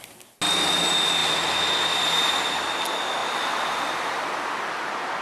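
A Hino Blue Ribbon II diesel city bus pulling away from a stop, heard from the roadside: the engine running, with a high steady whine that fades as the bus moves off. The sound starts abruptly about half a second in.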